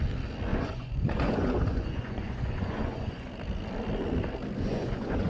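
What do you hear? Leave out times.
Orbea Occam AM mountain bike riding down dirt singletrack. Its tyres run over the packed dirt and the bike rattles and clicks over bumps, with wind rumbling on the unshielded camera microphone.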